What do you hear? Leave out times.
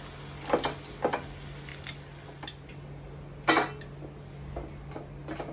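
Wire skimmer and fried chilli fritters clinking and tapping against a steel frying pan and dish as the fritters are lifted out of the oil and set down. A series of light, irregular clicks.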